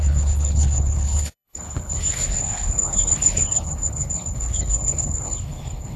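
Insects trilling steadily in one high, even tone over a low rumble of wind on the microphone. The sound cuts out briefly a little under one and a half seconds in, then a run of quick scratchy rustles as leaves and vines brush against the microphone.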